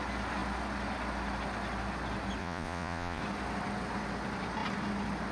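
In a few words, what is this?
tractor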